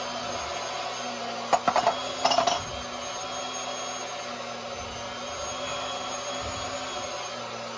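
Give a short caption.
Small electric pump running steadily with a whir as it pumps the water heater tank down.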